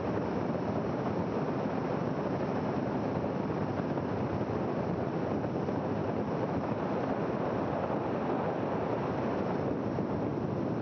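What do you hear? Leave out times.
2021 Aprilia Tuono V4 1100 motorcycle under way, its V4 engine and the rush of riding making a loud, steady, even noise.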